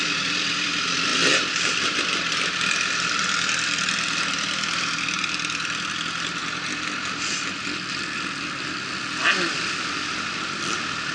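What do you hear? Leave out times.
Motorcycle engines idling and pulling away, heard through a camera mounted on a bike.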